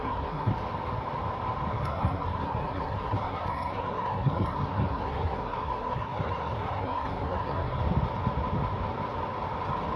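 Steady mechanical drone with an even hum and a low, uneven rumble underneath.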